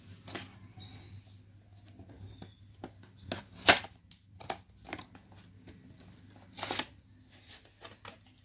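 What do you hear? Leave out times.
Cardboard retail box opened by hand.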